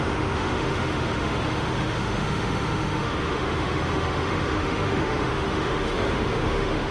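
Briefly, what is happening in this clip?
Mercedes-Benz W124 E320's straight-six engine, heard from inside the car as the gas pedal is pressed: the revs swell and fall back but won't climb past about 1,500 rpm, a fault in the engine.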